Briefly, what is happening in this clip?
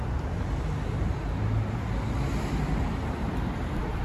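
Steady road traffic noise from cars on a city boulevard, a low, even hum with no single vehicle standing out.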